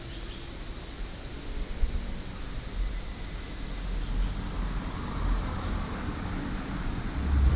哭泣湖自然生態園區, Mudan Township - Birds and Traffic sound
Beside the road, The sound of Birds, Mountain road, Traffic sound